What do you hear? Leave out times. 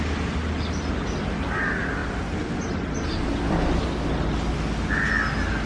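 Steady rumble of road traffic, with short bird calls now and then, a few of them in pairs.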